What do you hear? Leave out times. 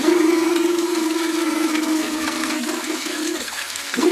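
Waterfall water splashing over heads and shoulders, under a long held note at one steady pitch.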